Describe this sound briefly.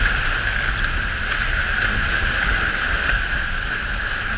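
Water rushing and spraying past the hulls of a Dragonfly trimaran sailing fast in strong wind, a steady hiss, with wind buffeting the microphone as a low rumble.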